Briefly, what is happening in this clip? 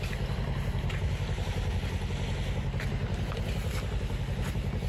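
Wind buffeting the microphone, a steady low rumble, with faint scattered ticks over it.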